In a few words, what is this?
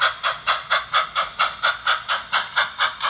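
model train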